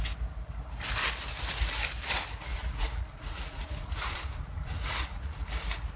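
Rustling and handling noises in irregular bursts, starting about a second in, as things are rummaged through on the ground, over a low steady rumble.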